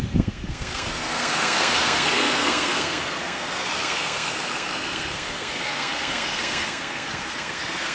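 Jet airliner engines running at high power on the runway, heard as a steady rushing noise that starts suddenly about half a second in and eases slightly later on. Wind thumps on the microphone come just before it.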